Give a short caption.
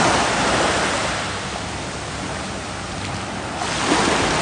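Small waves lapping and washing up a sandy beach.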